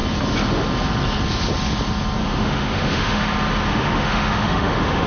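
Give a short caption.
Fishing boat's engine running steadily under wind and water noise.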